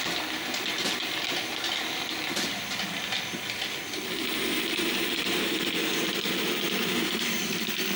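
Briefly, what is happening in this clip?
Model G5 tank locomotive drawing its coaches out of a station on a model railway: a steady hiss of steam-engine sound with frequent sharp clicks of the wheels over rail joints and pointwork.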